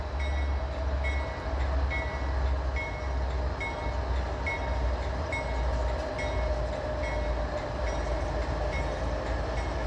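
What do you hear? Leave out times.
Four CSX GE diesel-electric locomotives passing close by as they pull a long mixed freight out of the yard. Their engines give a heavy, pulsing low rumble under a steady whine, with a regular light ticking through much of it.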